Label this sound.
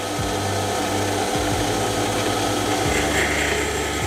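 metal lathe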